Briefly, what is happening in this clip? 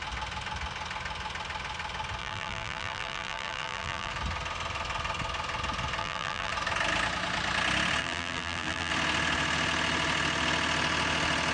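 Mahindra utility tractor's diesel engine running while the tractor drives about and works its front-end loader, the engine note rising and falling.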